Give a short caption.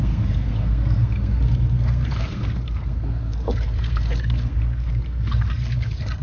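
Water splashing and trickling as a hand scoops and pours it over a puppy standing in a plastic tub, with irregular small splashes, over a steady low hum.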